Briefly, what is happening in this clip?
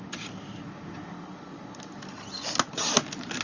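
Sliding paper trimmer cutting sheets of paper.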